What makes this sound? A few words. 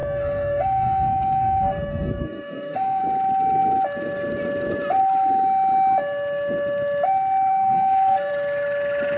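level crossing alarm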